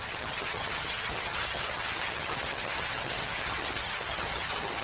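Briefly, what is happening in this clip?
Steady rain falling on a tent's fabric: a dense, even patter of many small drops that does not change.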